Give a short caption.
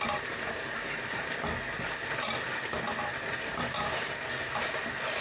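Water boiling in an aluminium saucepan on a gas burner, with a steady hiss, while wooden spoons stir and knock against the pots.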